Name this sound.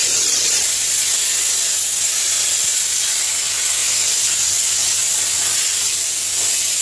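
steam cleaner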